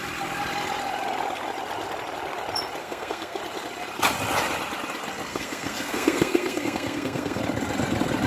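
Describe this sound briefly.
Motorcycle engine running as the bike rides slowly along a lane.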